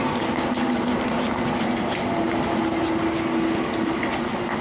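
A puppy licking and nosing around an empty plastic food container, its tongue making small wet smacks and clicks against the plastic as it hunts for the last traces of food. A steady low hum runs underneath.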